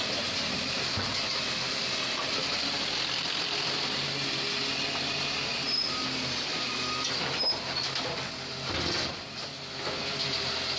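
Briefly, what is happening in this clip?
Volvo side-loader garbage truck running steadily while its hydraulic arm lifts and tips wheelie bins into the hopper.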